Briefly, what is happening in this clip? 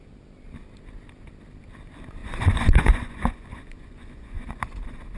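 Footsteps and rustling through leaf litter and brush as a person moves quickly through woods.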